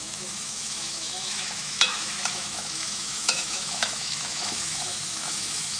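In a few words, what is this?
frying food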